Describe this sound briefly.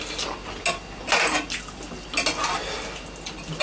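Metal spoon clinking and scraping on a metal dinner plate in irregular sharp clinks.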